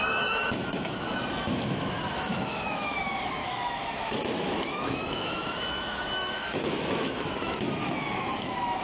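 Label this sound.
fireworks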